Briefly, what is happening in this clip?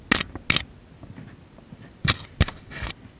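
Kittens pawing, scratching and knocking at a GoPro camera right against its microphone: irregular scrapes, clicks and knocks.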